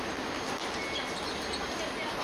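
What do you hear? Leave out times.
Steady rushing background noise of an outdoor football game, with faint distant voices and a few small clicks.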